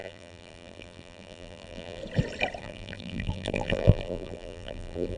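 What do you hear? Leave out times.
Water sloshing and gurgling around a submerged camera, the sound heard from underwater: a muffled noise bed broken by irregular surges and bursts.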